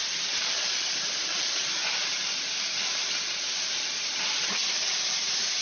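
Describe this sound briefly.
Steam wands of a Wega Atlas two-group espresso machine blowing off steam with a steady hiss.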